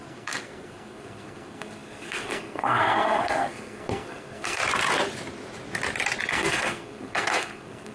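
Plastic tub of crème fraîche being opened and spooned: the foil lid crinkles and a spoon clicks and scrapes against the plastic in a string of short, irregular clicks, with a longer rustle about two and a half seconds in.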